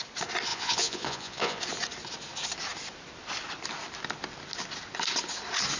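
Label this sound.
plastic bag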